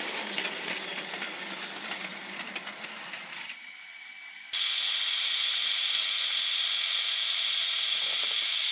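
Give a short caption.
Battery-powered Plarail toy train, a Tobu 100 series Spacia model, running on plastic track: its small motor and gearbox whirring with the wheels rattling along the rails.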